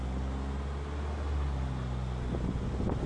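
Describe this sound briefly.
Off-road 4x4's engine running at low revs while crawling up a steep rocky trail, heard from inside the cab, its pitch slowly rising and falling with the throttle. A few sharp knocks from the rocks and the suspension.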